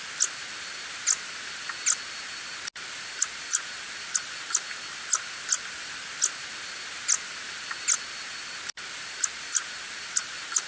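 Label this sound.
bat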